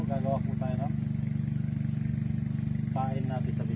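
A machine running steadily with a low, fast-pulsing hum, with short snatches of voices twice, near the start and about three seconds in.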